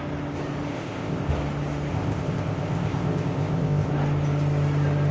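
Steady low hum of a veneer dryer's fans and motors running, with a single low thump about one and a half seconds in.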